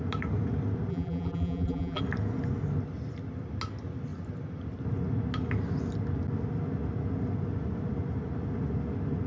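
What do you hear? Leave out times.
Wet kitchen handling in a ceramic clay pot: soft tofu squishing into water and crab sticks dropped in, with scattered sharp taps of a wooden spoon and utensils against the pot.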